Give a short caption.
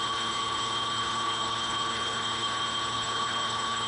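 Multiplex Bix3 model plane's brushless electric motor and pusher propeller whining steadily in flight, heard from the onboard camera.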